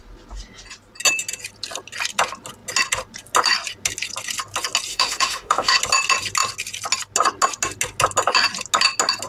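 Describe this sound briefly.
Metal fork stirring and beating a thick egg-yolk and mustard paste in a ceramic bowl: a rapid, continuous run of clicks and scrapes of the tines against the bowl.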